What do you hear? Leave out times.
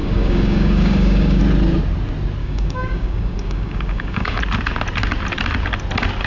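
Computer keyboard typing.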